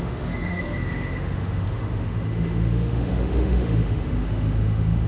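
A steady low mechanical drone, several low tones held evenly, with a faint thin whine about half a second in that fades out after a couple of seconds.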